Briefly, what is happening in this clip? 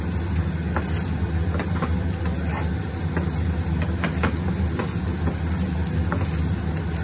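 French toast frying in a nonstick pan on a gas stove: light sizzling and occasional scrapes and taps of a wooden spatula, over a steady low hum that is the loudest sound throughout.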